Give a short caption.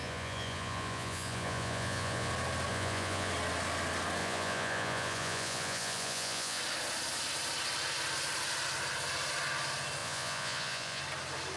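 GO Transit EMD F59PH diesel locomotive, with its 12-cylinder two-stroke 710 engine, working under power as it pushes a bilevel passenger train away, a steady low engine drone over wheel and rail noise.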